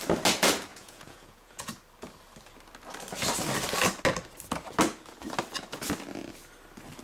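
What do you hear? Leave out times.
Cardboard boxes and plastic packaging being handled, rustling and scraping in three bouts with quieter gaps between.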